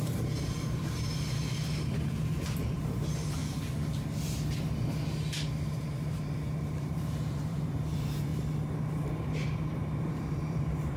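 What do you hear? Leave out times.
Cabin noise of an SOB Traverso (Stadler FLIRT) electric train rolling slowly into a terminus station: a steady low running hum with faint steady whines. Clicks and knocks from the wheels over rail joints and points come throughout.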